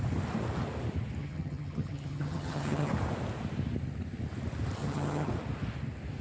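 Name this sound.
waves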